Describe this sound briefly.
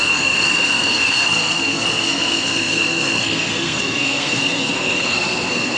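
F-16 fighter jet engines at taxi power: a steady, loud, high-pitched turbine whine over a rushing jet noise as the jets taxi past.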